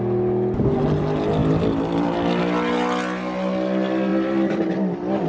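Audi R8 sports car engine running hard as the car accelerates alongside and pulls ahead. The engine note jumps up sharply about half a second in and drops back near the end.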